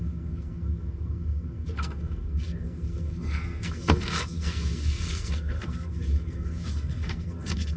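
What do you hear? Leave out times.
Scattered clicks, knocks and rustling over a steady low hum.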